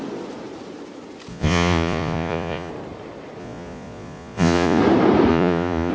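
Aerial firework shells bursting: two sharp bangs about three seconds apart, each followed by a long rolling echo that dies away over a couple of seconds. A few faint crackles follow the first bang.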